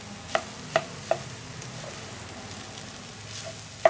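Plastic spatula stir-frying rice and diced spam in a nonstick frying pan over a faint sizzle, knocking against the pan four times in the first second and a half and once more near the end.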